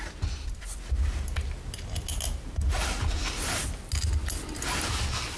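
Hands handling a brass mechanical box mod and its small brass screws: scattered small metallic clicks and scrapes, with low knocks as the box is shifted on the table.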